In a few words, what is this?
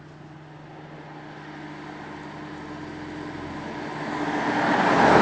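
car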